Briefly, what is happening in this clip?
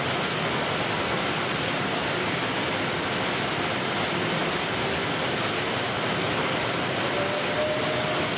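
Steady, even hiss and hum of the machinery on a robotic box-palletizing line.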